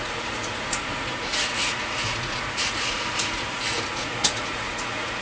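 Damp grout sponge wiping over porcelain tile and the metal edge trim in soft rubbing strokes, with a few light clicks and taps.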